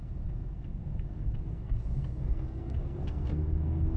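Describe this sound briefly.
2017 Mazda Miata RF's 2.0-litre four-cylinder engine and road rumble heard inside the closed cabin while driving.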